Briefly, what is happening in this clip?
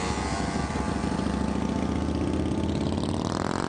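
Motorcycle, scooter and car engines running as the vehicles ride past in a line.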